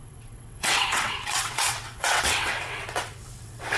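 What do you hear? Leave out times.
Nerf foam-dart blasters firing and darts smacking walls and floor.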